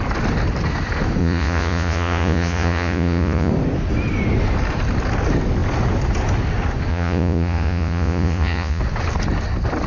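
Wind rushing over the onboard microphone of a downhill mountain bike at speed, with knobby tyres rumbling over dry dirt and roots and the bike rattling and clattering over the rough ground.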